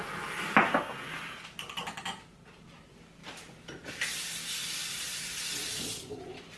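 Kitchen sink faucet running for about two seconds, starting about four and a half seconds in and cutting off sharply. Before it there is a sharp knock about half a second in, among fainter handling noises.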